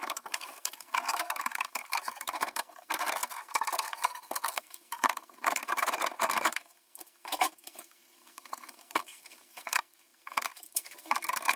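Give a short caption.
Bursts of rapid scraping, clicking and clinking as a brass shower drain flange, its gaskets and metal tools are handled and worked, with short quieter pauses between bursts.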